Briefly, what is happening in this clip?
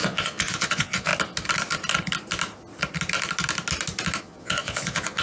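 Mechanical keyboard fitted with stock, factory-lubed Gateron Oil King linear switches (55 g) and PBT keycaps, in a lightly foam- and tape-modded ID67 v2 board, being typed on in quick runs of keystrokes with brief pauses.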